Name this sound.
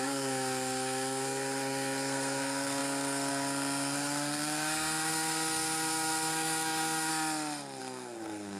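fire pump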